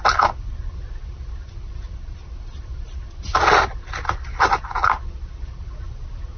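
Fingertip scraping and tapping in a small clear plastic cup of UV resin: a few short scratchy sounds, one just after the start and a cluster about three and a half to four and a half seconds in.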